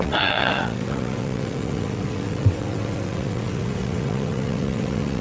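A man's short breathy sigh near the start, then a single soft knock about two and a half seconds in, over a faint steady low hum.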